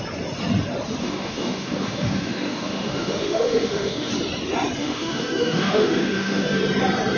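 Film rewinder machine running steadily, its printed plastic film web travelling over the rollers: an even running noise with a steady hiss.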